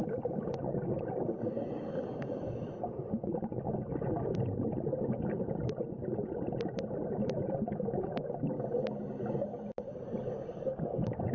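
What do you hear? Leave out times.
Scuba regulator breathing recorded underwater through a camera housing: a continuous bubbling rumble of exhaled air.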